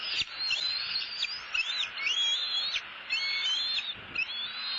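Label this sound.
bird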